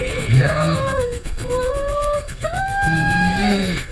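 Colour pencil scratching quickly back and forth on card as a drawing is coloured in, a steady run of fine scratches. Over it come two drawn-out whining tones, the second higher and longer.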